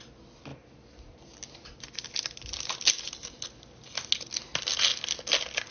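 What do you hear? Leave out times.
Foil wrapper of a 2022 Bowman hobby pack of baseball cards being torn open and crinkled by hand.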